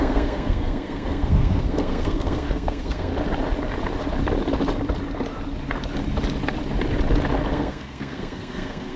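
Mountain bike riding fast down a dirt singletrack, heard from a camera on the bike: a steady rumble of tyres on dirt, with the bike rattling and clicking over bumps. It gets a little quieter about seven and a half seconds in.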